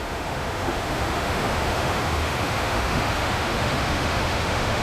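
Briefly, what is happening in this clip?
Ocean surf: a steady rush of breaking waves that fades in and swells louder.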